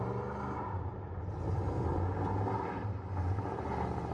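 A Chevrolet Caprice's 305 (5.0 L) V8 running through dual exhaust with a steady low exhaust note as the car drives across the lot. The engine is freshly tuned up with new spark plugs and wires.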